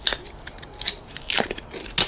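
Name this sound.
heatsink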